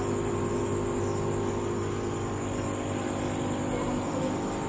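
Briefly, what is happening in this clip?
Aquarium air pump and filter running: a steady electric hum with a thin high whine over a constant bubbling hiss.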